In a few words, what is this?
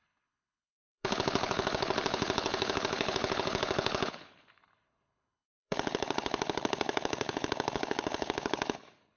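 rifle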